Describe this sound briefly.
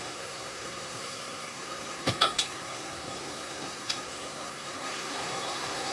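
Wood lathe running with a steady motor hum.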